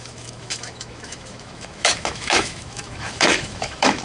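Rattan swords striking shields and armour in armoured combat: after a quiet couple of seconds, a run of about five sharp wooden whacks, two of them in quick succession.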